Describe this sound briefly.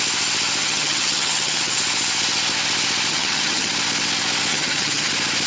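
Engine-driven sawmill saw running steadily.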